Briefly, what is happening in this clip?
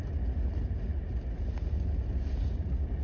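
Car driving on a snow-covered road, heard from inside the cabin: a steady low rumble of engine and tyres, with a few faint clicks.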